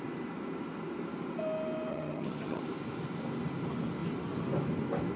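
JR Kyushu KiHa 47 diesel railcar, fitted with a replacement Komatsu engine, idling while standing at a platform. A short beep sounds about a second in, a steady hiss starts about halfway and stops near the end, and a few light knocks come just before the end.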